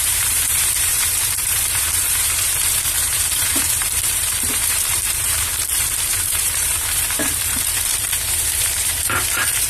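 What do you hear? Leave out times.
Rice noodles and vegetables sizzling in a hot frying pan as they are stir-fried, with the wooden spatula scraping and knocking against the pan.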